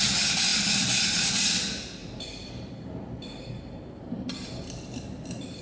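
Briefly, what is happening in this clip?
Steel plane iron rubbed quickly back and forth on an oiled Norton Crystolon silicon-carbide oil stone, making an even, rasping hiss of repeated strokes as the bevel is sharpened freehand.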